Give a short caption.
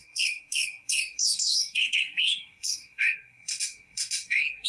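Oriental magpie-robin (kacer) singing loudly: a varied string of short, sharp whistles and chattering notes.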